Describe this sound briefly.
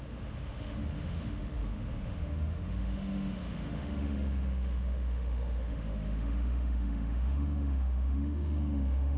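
Jeep Wrangler Rubicon's engine running at low revs as the 4x4 crawls over logs in a sand pit, the revs rising and falling with throttle.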